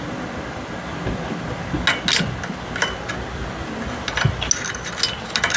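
Light metal clicks and taps as a stamped-steel valve rocker arm is handled and seated onto its stud over the valve spring of a small engine's cylinder head. The clicks are scattered, a couple about one and a half seconds in and a quicker run of them near the end.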